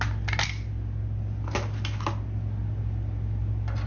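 A few short, sharp clicks and taps, in two quick clusters near the start and another click near the end, from hand tools and rivet parts being handled while riveting an aluminium stabilizer. A steady low hum runs underneath.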